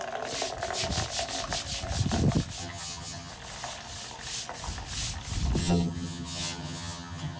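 Hand scrubber rubbing hard over wet, green-coated concrete in quick repeated strokes, about three a second, scrubbing off a thick built-up layer.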